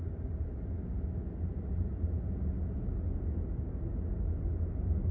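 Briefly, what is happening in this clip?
Road and engine noise heard from inside a moving car's cabin.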